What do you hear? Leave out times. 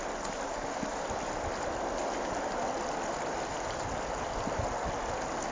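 Fast stream rapids running between ice edges: a steady rush of water, with scattered sharp ticks and splashes.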